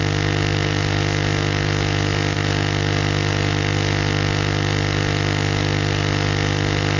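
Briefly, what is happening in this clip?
Steady buzz and hiss from the FM sound channel of a weak, distant analog TV signal picked up in TV-DX reception.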